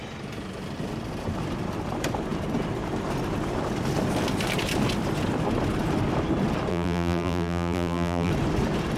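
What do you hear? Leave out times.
Vehicle driving over a rough dirt track, heard from inside the cabin.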